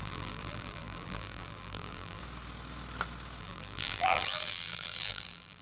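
Cordless drill-driver backing out a screw from a rotary hammer's armature assembly. It gives a few light clicks as it is set on the screw, then spins up with a rising whine, runs steadily for about a second near the end, and stops.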